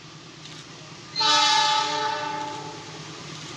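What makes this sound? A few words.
train horn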